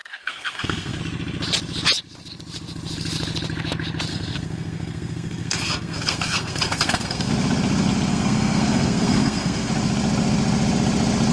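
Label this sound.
motorcycle engine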